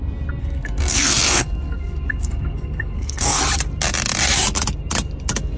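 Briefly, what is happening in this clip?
Factory protective plastic film being peeled off car interior trim: crackling, rasping rips in several separate pulls.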